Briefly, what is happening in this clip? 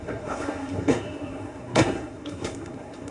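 Perforated metal skimmer clinking against the deep-frying pan while a fried egg vada is lifted out of the oil: a few separate sharp taps.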